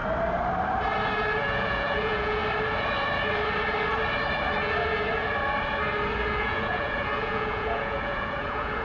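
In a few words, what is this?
siren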